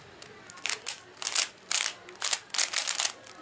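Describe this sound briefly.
Plastic 3x3 speedcube being turned quickly by hand during a solve.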